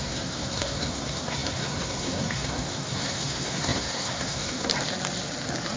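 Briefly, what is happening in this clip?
Chopped onion sizzling in hot olive oil in a non-stick frying pan, with a wooden spoon stirring it and knocking lightly on the pan a few times.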